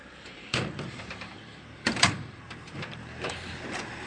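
A few sharp knocks and clicks on the VW Kombi's door panel, the loudest about two seconds in, over a low steady hum.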